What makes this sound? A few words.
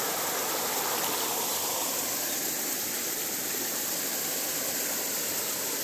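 flowing water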